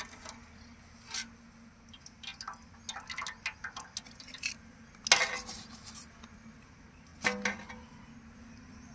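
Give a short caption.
Scattered clinks and taps of dishes and utensils, a few of them ringing briefly.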